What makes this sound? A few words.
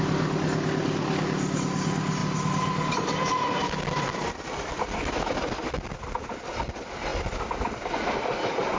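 train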